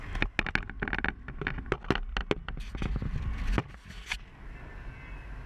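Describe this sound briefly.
Car driving on a wet road.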